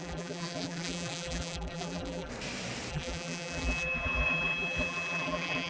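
A steady hiss of noise from the soundtrack of a playing online video. It thins out about three and a half seconds in, when a faint, steady high tone comes in.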